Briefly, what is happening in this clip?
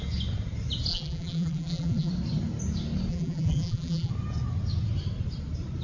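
Small birds chirping in short, scattered calls throughout.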